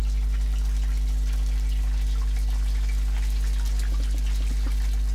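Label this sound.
mains hum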